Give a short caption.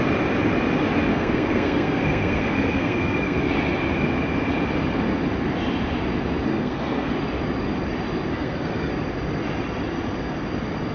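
Moskva-2020 metro trains moving through an underground station: one pulling out and another arriving, their wheels rumbling on the track.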